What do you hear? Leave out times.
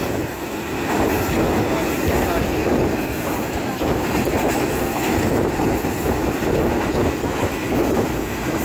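Green Line Express passenger train running at speed, heard from one of its carriages: a steady rumble and rattle of the wheels on the track.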